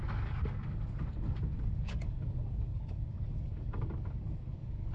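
Wind buffeting the microphone on an open boat: a steady rough rumble, with a couple of dull knocks near the start and a few light taps later.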